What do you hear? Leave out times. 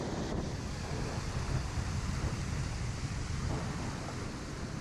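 Choppy surf breaking and washing up the shore, with wind buffeting the microphone in a steady low rumble.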